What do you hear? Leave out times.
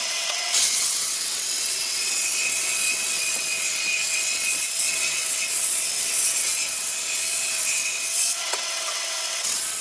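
Hitachi combination woodworking machine cutting old weathered boards, first ripping on its table saw and later on its jointer: a steady motor whine under a continuous noisy cutting sound. The sound changes abruptly a few times as one cut gives way to the next.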